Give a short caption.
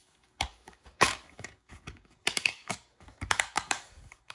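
Plastic DVD keep case being handled and opened, with the disc taken off its hub: a string of sharp plastic clicks and snaps.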